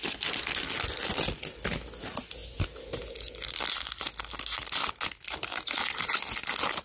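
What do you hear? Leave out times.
Trading card pack wrapper being torn open and crinkled.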